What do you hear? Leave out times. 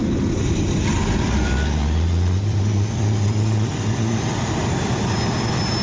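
TS-20B aircraft turbine starter, a small gas turbine, running with a steady loud roar and whine.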